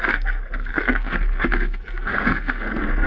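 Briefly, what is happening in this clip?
Seawater splashing and sloshing against a surfboard and its nose-mounted action camera as a surfer paddles and sits on the board, over a steady low rumble on the microphone.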